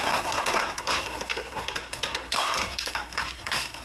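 Plastic top cover of a Kyocera FS-4200/4300 laser printer being popped loose and handled: a run of sharp plastic clicks and knocks, the sharpest about two and a half seconds in and a cluster near the end.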